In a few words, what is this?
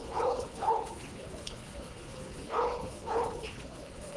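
dove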